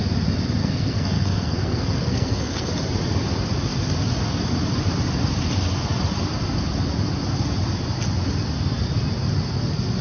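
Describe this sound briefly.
Steady forest ambience: a constant high-pitched insect drone over a low rumble, with a few faint ticks.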